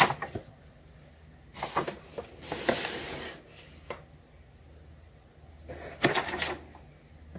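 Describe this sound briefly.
A cardboard subscription box and its thin cardboard packing pieces being handled and slid across a tabletop: rustling and scraping with light knocks, in several short bursts.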